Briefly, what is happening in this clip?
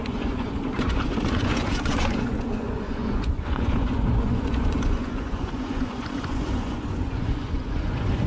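Mountain bike rolling fast down a dirt trail: tyres running over the dirt with a steady noisy hum, and frequent clicks and rattles from the bike over bumps.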